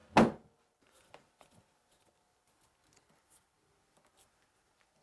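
A single loud wooden thunk shortly after the start as a heavy wooden slab is set into position on the workbench, followed by a few faint taps and clicks.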